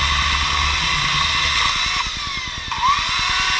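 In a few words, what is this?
chainsaw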